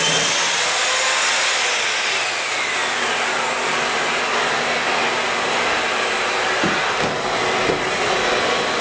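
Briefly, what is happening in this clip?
Long-handled power drywall sander with a vacuum attachment running against sheetrock: a steady high motor whine over a rushing, scraping noise, the pitch shifting a little as it is worked.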